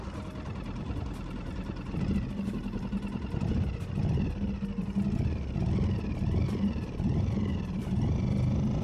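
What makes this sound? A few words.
outboard motor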